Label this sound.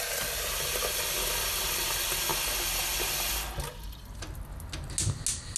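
clock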